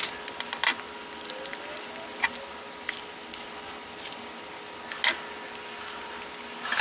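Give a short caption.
Scattered light clicks, taps and rattles of 18650 lithium-ion cells and small tools being handled and set down on a workbench, some coming in quick clusters.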